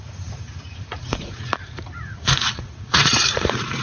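A metal shovel blade strikes twice, sharply and about two-thirds of a second apart. The second chop is followed by a brief scraping rustle, and a few faint ticks come before.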